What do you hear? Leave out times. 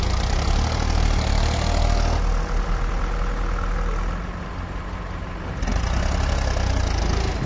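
Diesel engine of a New Holland 3600-2 tractor running while it tows a loaded trolley. The sound shifts abruptly a few times.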